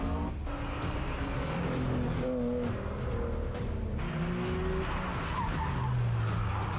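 Race cars cornering hard on a track: engines revving with pitch rising and falling, and tyres squealing as they slide through the bends. The sound changes abruptly several times as different cars take over.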